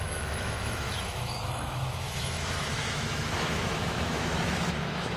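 City transit bus engine running as the bus pulls away, with a steady low hum over the surrounding street traffic.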